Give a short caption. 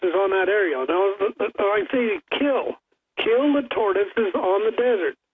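Speech only: a man talking steadily over a telephone line, the voice thin and cut off at the top, with brief pauses between phrases.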